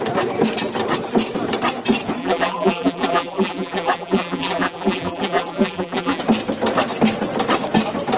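Kappel stationary gas engine running steadily, with a quick, even rhythm of mechanical clicks.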